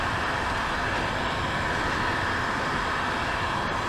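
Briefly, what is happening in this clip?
Porter-Cable heat gun blowing steadily into a tin can to melt chunks of paraffin wax.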